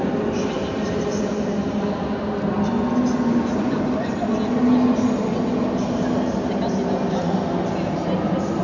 I hope that the main station hall will keep its Psychic powers even after the full scale remodel